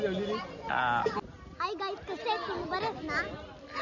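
Children's voices talking and calling out, with a loud high-pitched call about a second in.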